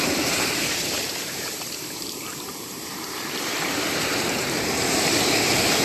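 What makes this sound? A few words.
ocean waves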